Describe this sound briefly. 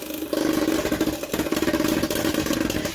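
Hasbro Pro Series Orb Aegis Beyblade spinning on a clear plastic stadium floor: a fast rattling whir that dips and comes back as the top wobbles, losing spin.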